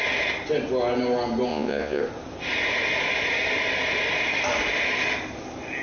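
Two-way talk over a CB radio: a man's voice into the handset, then a thin, hissy radio transmission for about three seconds that is hard to make out, with a sharp click near the end.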